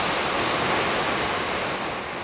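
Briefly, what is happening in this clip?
Ocean surf.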